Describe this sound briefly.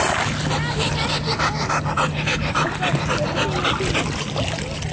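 A dog whining in short, wavering cries over splashing and sloshing water as a pit bull dives with its head under the lake surface.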